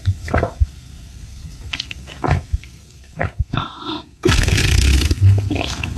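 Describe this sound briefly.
Close-miked crunching and chewing of brittle honeycomb toffee in several dense bursts.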